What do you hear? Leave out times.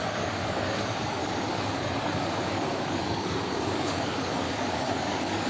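Mountain stream rushing steadily over rocks and a small cascade.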